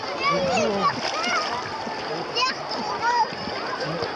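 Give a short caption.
Many bathers' voices and children's high calls overlap, over a steady splashing of water in the shallows.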